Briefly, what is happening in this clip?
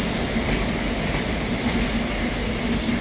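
Freight train of BTPN petroleum tank wagons rolling past at reduced speed: a steady wheel rumble on the rails with a low hum and light clicking of wheels over rail joints.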